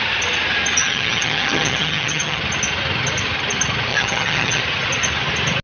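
Steady hum of distant town traffic heard over a hillside town, with faint high chirps scattered through it.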